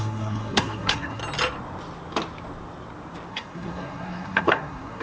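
Scattered light metallic clicks and clinks of hand tools and car parts being handled during clutch hydraulics removal, over a low steady hum that fades out after about four seconds.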